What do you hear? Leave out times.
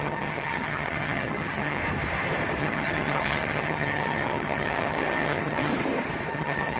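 Rajdhani Express train with Tejas coaches running at speed.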